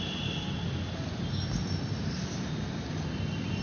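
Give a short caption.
Outdoor background noise: a steady low hum with a few short, high-pitched chirps over it.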